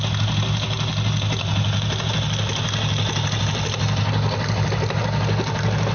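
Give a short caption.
Yamaha Y15ZR's 150 cc single-cylinder engine idling steadily, making the abnormal noise the owner wants diagnosed.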